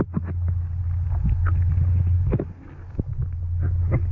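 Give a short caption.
Steady low, muffled rumble of water moving around a submerged camera, with scattered clicks and knocks of hands and the camera against rocks.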